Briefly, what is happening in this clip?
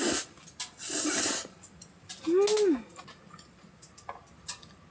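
A person breathing out in three short, breathy puffs while eating.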